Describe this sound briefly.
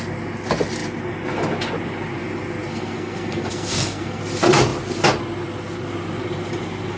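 Household handling sounds: scattered knocks and clicks of plastic kitchenware and cupboard doors being moved and set down.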